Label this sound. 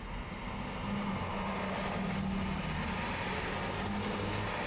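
car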